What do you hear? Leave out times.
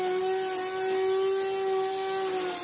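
Krisbow string trimmer running, its nylon line whipping through grass.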